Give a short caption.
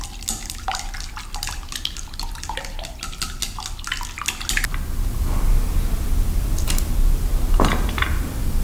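Kitchen cooking sounds: dishes and utensils clinking, tapping and knocking, with some water sounds.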